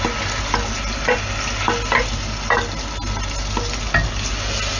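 Ground onion, garlic and ginger paste sizzling in hot mustard oil, with a wooden spoon knocking and scraping against a stainless steel bowl as the paste is emptied into the pot: a string of sharp taps through the first three seconds and one more about four seconds in.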